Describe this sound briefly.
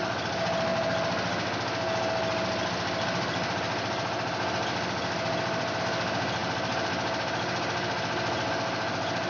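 Inboard engine of a small wooden fishing boat running loudly and steadily under way.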